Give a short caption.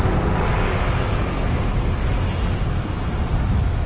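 A car driving: steady engine and tyre noise with a strong low rumble.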